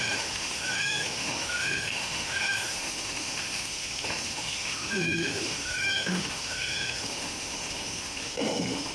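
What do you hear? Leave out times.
Fish pieces deep-frying in hot oil in an iron kadai, a steady sizzle.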